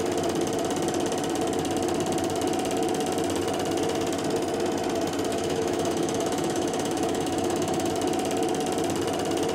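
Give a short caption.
Film projector running, its mechanism giving a steady, fast, even clatter.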